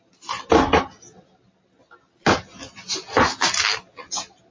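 A paperback picture book being handled close to the microphone: its pages rustle and its cover knocks and scrapes in two bursts of short, sharp noises, one about half a second in and a longer one from about two and a half seconds in.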